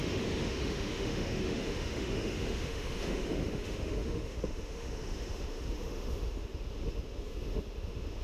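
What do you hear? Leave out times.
Rushing white-water river rapids heard as a loud, steady roar, mixed with heavy wind buffeting the microphone that gives a deep, unbroken rumble.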